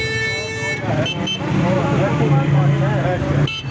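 A vehicle horn held for about a second at the start, over a steady low engine rumble and people talking nearby, with a few short high beeps later on.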